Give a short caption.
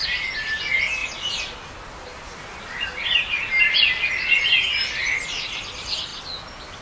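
Garden birdsong.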